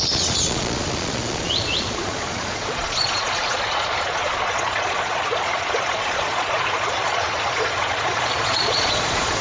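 Small birds chirping faintly over a steady hiss of outdoor ambience: a quick cluster of chirps right at the start, a few short rising chirps around one and a half and two and a half seconds in, and another brief cluster near the end.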